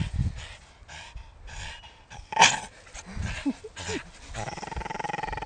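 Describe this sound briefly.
A dog growling in rough, sustained spells while tugging hard on a rope toy.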